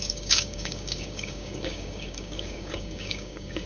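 Crisp, syrup-soaked twisted fried dough pastry crunching as gloved hands break it apart: one loud crack about half a second in, then lighter scattered crackles.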